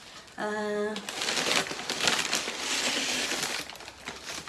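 White plastic wrapping crinkling and rustling as a package is handled and lifted out of a cardboard box, dense and crackly for a couple of seconds and fainter near the end. A brief hummed voice sound comes just before the crinkling starts.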